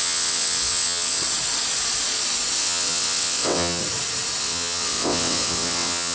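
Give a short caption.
Narrow-gauge steam locomotive.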